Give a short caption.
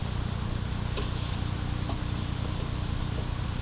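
A steady low electrical hum on the audio line, with a few faint scattered clicks and short chirps over it.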